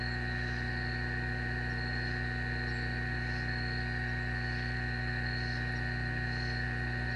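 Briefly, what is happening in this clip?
Steady electrical hum from the nest camera's audio, with a faint, evenly pulsing high chirping of insects such as crickets behind it.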